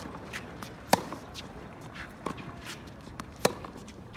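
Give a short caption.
Tennis balls struck by racquets in a baseline groundstroke rally on a hard court, with the ball bouncing between shots.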